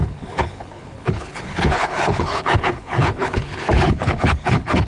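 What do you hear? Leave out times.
Camera or phone microphone handling noise: irregular rubbing, scraping and knocking as the device is moved about against the car's interior trim.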